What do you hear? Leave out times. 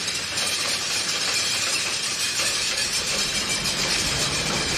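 Ride cars rolling along a track with a steady clattering rumble.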